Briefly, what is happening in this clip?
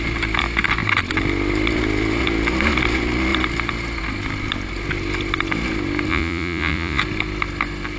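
Dual-sport motorcycle engine running under way, its pitch rising and falling with the throttle, with frequent knocks and clatter as the bike rides over a bumpy dirt track.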